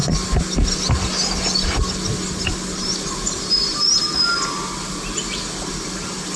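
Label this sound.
footsteps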